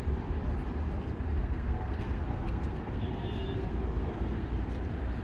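Steady city traffic noise, an even rumble of cars and buses. A brief high-pitched tone sounds about halfway through.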